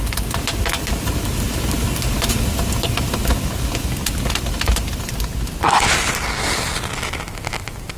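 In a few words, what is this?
wood fire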